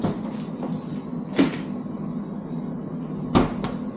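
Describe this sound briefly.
Kitchen handling knocks over a steady low hum.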